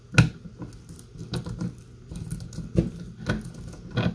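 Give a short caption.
Screwdriver turning a slotted butt plate screw into the brass butt plate of an SMLE Mk III* rifle: a faint run of irregular small clicks and scrapes of the blade in the slot.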